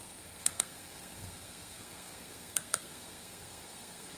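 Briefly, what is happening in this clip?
Computer mouse buttons clicking.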